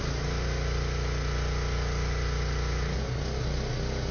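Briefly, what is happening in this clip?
Honda gas pressure washer's small single-cylinder engine running steadily.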